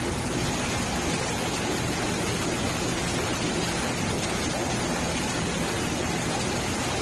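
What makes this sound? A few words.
aquarium water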